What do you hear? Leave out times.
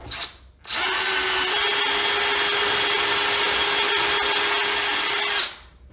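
DeWalt 20 V cordless drill/driver boring a dowel hole in a wood board with a brad-point bit through a doweling jig's guide bushing.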